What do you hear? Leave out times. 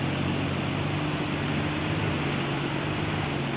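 Bus engine idling steadily with a constant low hum.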